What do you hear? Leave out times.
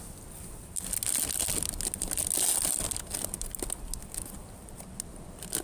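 A small plastic packet being torn open and crinkled in the hands.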